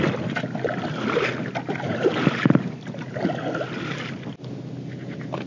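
Water lapping and splashing against a fishing kayak's hull in small, irregular splashes.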